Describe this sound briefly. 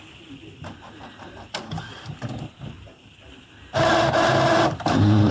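Epson XP-6000 inkjet printer's mechanism clicking and whirring as it works on a print job after paper is loaded.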